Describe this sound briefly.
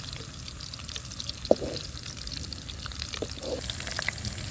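Grasshoppers frying in a wok over a wood fire, sizzling steadily, while a wooden spatula stirs and scrapes them.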